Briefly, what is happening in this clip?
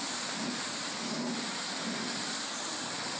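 High-pressure water jet from a self-service car-wash lance hissing steadily as it sprays against the side of a bus, rinsing off foam.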